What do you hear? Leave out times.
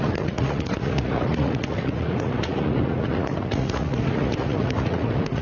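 A fireworks display: a dense, unbroken run of bangs and crackles from many shells at once.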